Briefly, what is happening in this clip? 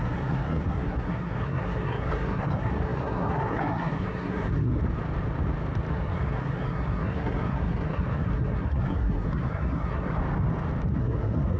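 Motorcycle engine running steadily at cruising speed: a steady low hum under the even rush of the ride.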